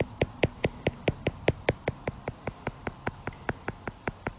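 Stylus tip tapping on an iPad's glass screen in quick short strokes: an even run of light clicks, about five a second.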